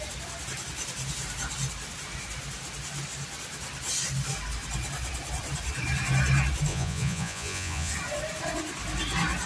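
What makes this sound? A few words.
paintbrush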